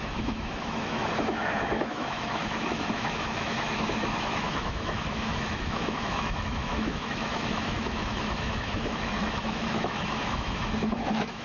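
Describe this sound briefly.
Taiwan Railways Chu Kuang express parlor car running along the track, heard from inside the car: a steady rolling rumble with a constant hum, and the wheels knocking over rail joints now and then.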